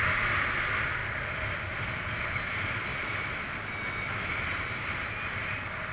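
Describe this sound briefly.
Airflow rushing over a paraglider's on-board camera in flight, a steady wind noise with a low rumble.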